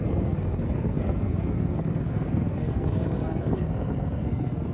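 Steady rumble of wind buffeting the microphone of a moving vehicle, with the vehicle's running noise underneath.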